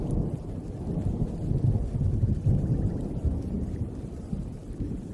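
Thunder rumbling over steady rain, swelling a moment in, strongest mid-way and easing off near the end.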